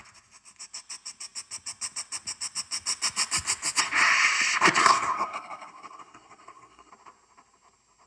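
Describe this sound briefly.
Experimental live vocal performance into a microphone.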